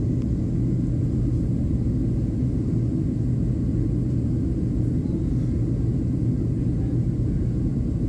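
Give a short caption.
Steady low roar of a Boeing 737-800 cabin in flight, from its CFM56 jet engines and the airflow over the fuselage, with an even low hum running through it; the airliner is descending toward landing.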